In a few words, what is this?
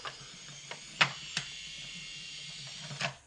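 Lego pieces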